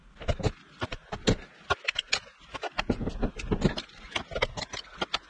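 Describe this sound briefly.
Quick, irregular metallic clicks and taps from a wrench working the crown wheel bolts on a differential carrier clamped in a vise, as the bolts are torqued to spec and marked off.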